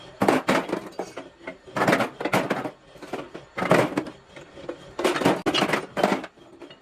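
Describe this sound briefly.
Metal clanking and knocking.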